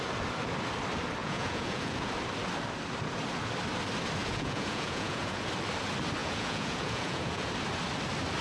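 Muddy flash-flood water rushing steadily down a swollen stream channel.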